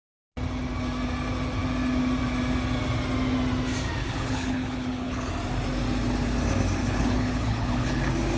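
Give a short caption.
Large Fendt tractors hauling silage trailers, their diesel engines running steadily as they drive.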